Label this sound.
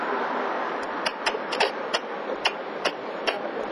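clicks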